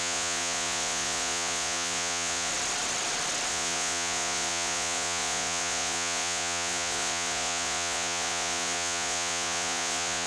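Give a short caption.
Loud, steady hiss with constant high whining tones over it, unchanging and with no distinct events.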